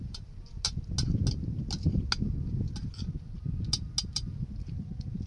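Spoons clinking and scraping against plates during a meal: a dozen or so light, irregular clicks, over a low rumble.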